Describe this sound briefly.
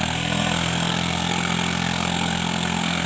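Diesel engine of a 47 hp four-wheel-drive tractor running steadily as it pulls a rear-mounted tiller through dry soil.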